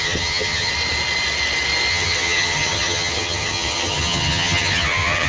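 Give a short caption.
Traxxas TRX-4 Sport RC truck on rubber tracks driving, its electric motor and gearbox making a steady whine.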